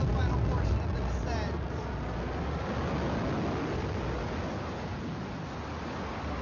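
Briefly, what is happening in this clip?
Blue Origin New Shepard booster's BE-3 hydrogen-fuelled rocket engine firing for its landing burn: a steady, noisy roar with deep rumble.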